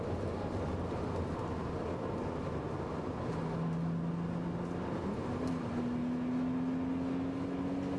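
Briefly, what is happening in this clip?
BMW Z3 2.8's straight-six heard from inside the cabin under hard driving. Its pitch climbs steadily and drops back several times, over a steady rush of road and wind noise.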